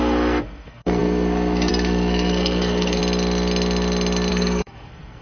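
Smeg espresso machine's pump buzzing steadily as it pulls a shot. It drops out briefly about half a second in, resumes, and cuts off abruptly near the end.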